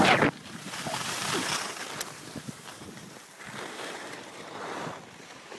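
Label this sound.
wind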